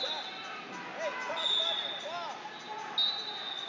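Referee whistles blowing three long blasts in a busy wrestling hall: one at the start, one about halfway and one near the end. Underneath is a din of voices, with short squeaks from wrestling shoes on the mats.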